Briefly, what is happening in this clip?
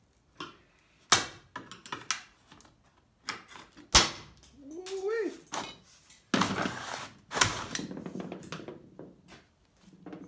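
Roof trim molding on an Oldsmobile Cutlass being pried and pulled off the roof: sharp snaps and knocks as its brittle retaining clips let go.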